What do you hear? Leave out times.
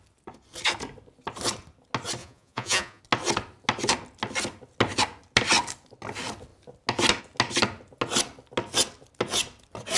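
Lie-Nielsen No. 40½ scrub plane.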